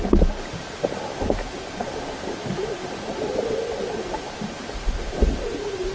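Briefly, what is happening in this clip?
Underwater camera housing knocking and scraping against seabed rocks and kelp over a steady low underwater rumble.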